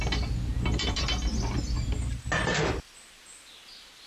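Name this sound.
screwdriver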